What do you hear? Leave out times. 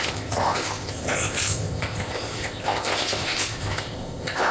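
Plastic bags crinkling and small tools rustling as bagged kit pieces are packed into a soft fabric case and the case is folded shut: a string of short, irregular rustles and scrapes.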